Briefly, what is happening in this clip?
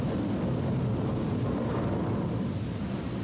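Water pouring through a large water wheel as it turns: a steady rushing, which becomes deeper and louder.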